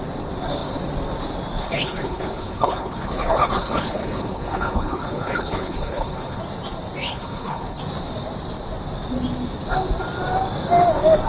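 Scattered short bird chirps and calls, some in little clusters, over a steady high thin hum.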